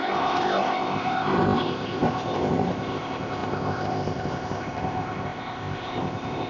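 Train horn giving a long steady blast that stops about two seconds in, then the rumble of a train rolling past; the horn sounds again near the end.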